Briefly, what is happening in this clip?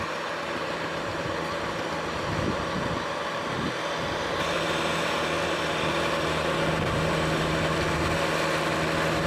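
Kubota M6040 tractor's diesel engine working under load as it pushes a front levelling blade through flooded paddy mud.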